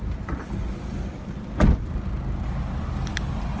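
A single loud slam about two seconds in: the rear liftgate of a 2017 Nissan Rogue S being shut.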